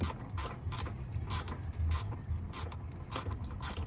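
An 8 mm ratcheting wrench clicking as it backs out an ignition-coil mounting bolt, in repeated short runs of sharp clicks about two a second.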